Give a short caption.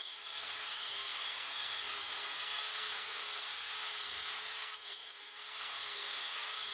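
Electric hand drill boring a long twist bit into a block of bubinga wood, its motor whining steadily under load.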